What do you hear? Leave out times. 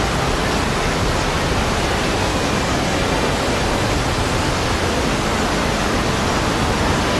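Hundreds of video soundtracks playing at once, layered so densely that they blur into one steady, loud hiss-like wash of noise with no single sound standing out.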